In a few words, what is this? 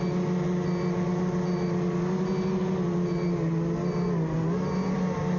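drone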